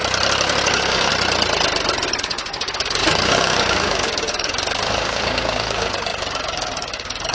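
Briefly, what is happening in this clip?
Powertrac 434 DS tractor's three-cylinder diesel engine working hard under heavy load as it pulls a loaded sand trolley through deep sand.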